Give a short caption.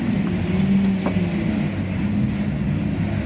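Renault Clio V6 Cup race car engines running at low speed, the revs rising and falling in slow swells as a car creeps along the pit lane.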